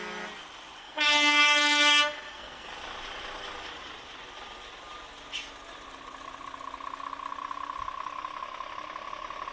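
Lorry air horns sounding as a truck leaves the show: a short, quieter toot, then a loud blast lasting about a second.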